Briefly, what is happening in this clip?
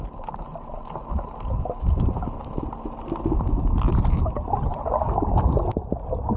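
Muffled underwater sound heard through a camera's waterproof housing: water churning and gurgling, with frequent knocks and bumps from hands and movement against the case.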